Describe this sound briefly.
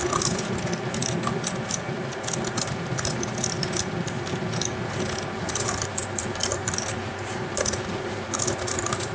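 Typing on a computer keyboard: faint, irregular key clicks.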